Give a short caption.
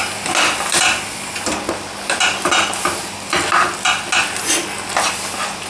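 Spoon stirring cooked macaroni into thick cheese sauce in a stainless steel pot.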